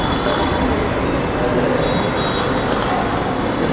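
Steady low rumble and hiss of distant road traffic.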